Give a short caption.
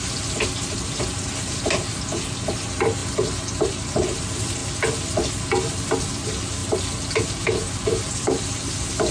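Chopped onion sizzling in hot oil in a frying pan.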